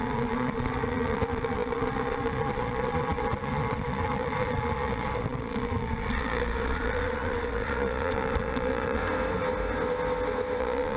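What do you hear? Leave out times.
Mercury racing outboard on a tunnel raceboat running at high speed. Its note holds near-steady with small dips and rises in pitch, over rushing water spray and wind.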